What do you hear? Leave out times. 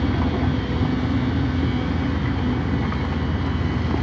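Hyundai crawler excavator's diesel engine running steadily as the bucket digs earth and rock.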